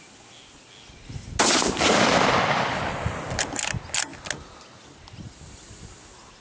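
A single shot from a scoped .222 Remington rifle about one and a half seconds in, its report rolling away over about two seconds, followed by four short, sharp clicks.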